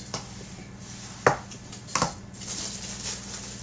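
Kitchen handling noises: two sharp knocks of a utensil set down on the counter, about a second and a half and two seconds in. Then a plastic bag of apples crinkles as it is picked up.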